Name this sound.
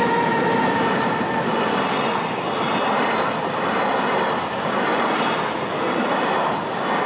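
freight train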